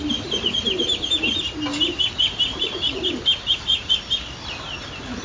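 Caged spotted doves giving low coos, against a fast run of high, short chirps from another bird that stops about four and a half seconds in.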